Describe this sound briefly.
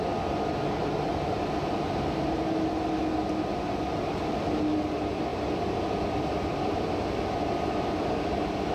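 Taichung MRT Green Line metro train running steadily along the track, heard from inside the car: a continuous rumble of wheels on rails with a faint motor whine.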